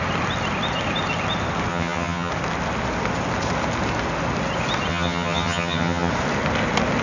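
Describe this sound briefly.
Distant approaching diesel freight train led by a GE D8-40CW locomotive.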